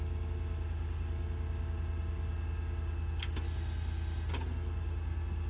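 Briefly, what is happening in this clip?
Engine running steadily to power an Acker PT-22 core drill rig's hydraulics, with a hiss that starts and stops several times and sharp clicks as the drill's control levers are worked.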